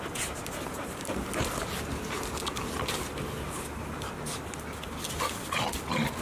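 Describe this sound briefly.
Golden retriever puppies playing and wrestling, panting, with scattered short clicks and scuffles.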